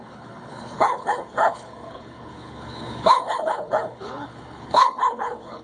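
Dogs barking in the kennels of an animal shelter: a few short barks about a second in, a longer run of barks at about three seconds, and another burst about five seconds in.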